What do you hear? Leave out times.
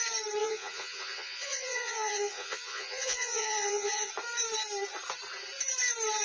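Handheld rotary tool with a small polishing wheel whining against the rim of a copper bowl.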